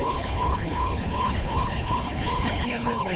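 Police vehicle siren in a fast yelp, its pitch rising and falling about three times a second without a break, over the chatter of a crowd.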